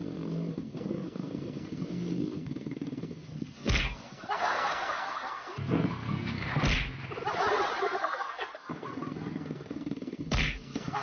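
Three loud, sharp whacks, about three seconds apart, with rustling and clattering between them.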